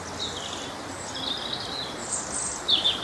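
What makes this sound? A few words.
songbird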